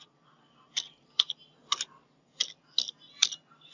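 Computer keyboard keystrokes: a password being typed key by key, about eight separate clicks at roughly half-second intervals.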